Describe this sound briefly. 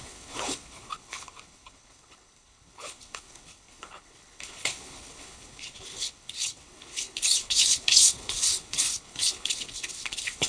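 Palette knife spreading and dabbing thick black oil paint across a plastic sheet.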